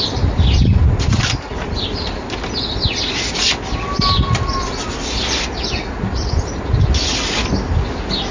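Custom O1 tool-steel knife slicing a sheet of paper in a sharpness test: a short swish about every two seconds, five in all. Small birds chirp throughout.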